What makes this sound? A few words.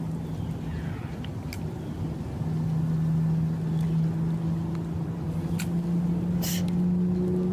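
engine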